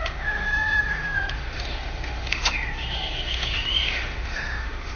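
A rooster crowing once in the background, from about half a second to two seconds in. Higher bird calls follow around three to four seconds in.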